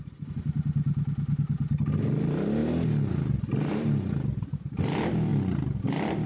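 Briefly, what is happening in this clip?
Suzuki Boulevard C50's 805 cc V-twin idling through a custom 2-into-2 full exhaust with straight-cut tips.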